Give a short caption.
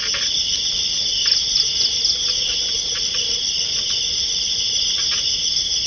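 Steady, high-pitched chorus of night insects trilling without a break.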